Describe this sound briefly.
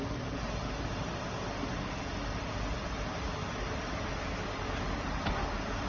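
Steady hiss of steam from a standing narrow-gauge steam tank locomotive.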